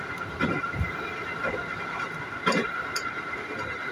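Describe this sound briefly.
Electric commuter train running, heard from inside the carriage: a steady rumble under a high, even whine. A few knocks and rattles come from the running gear.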